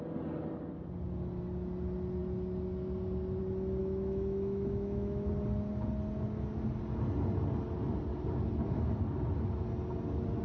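Twin-turbocharged 5.2-litre V10 of a Lamborghini Huracan LP610-4 heard from inside the cabin under way, its note rising slowly as the car accelerates, over steady road noise.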